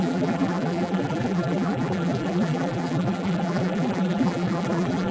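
Steady low hum of a car with its engine running, heard inside the cabin.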